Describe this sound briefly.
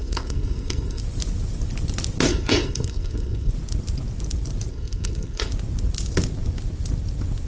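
Wood fire burning in a fireplace: a low steady rumble with irregular crackling and scattered sharp pops from the logs, a few loud ones coming in quick pairs.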